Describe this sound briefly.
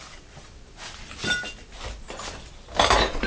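A run of clinks and knocks of hard objects, several in a row with short ringing tones.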